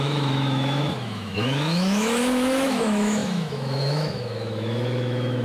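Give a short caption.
Engine of a lifted, mud-covered Jeep off-roader driving through deep mud.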